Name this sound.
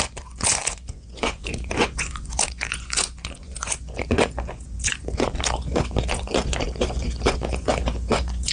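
chewing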